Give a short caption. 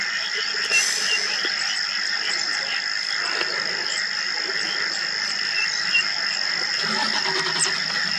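Frogs croaking in wet grassland over a steady high-pitched trill.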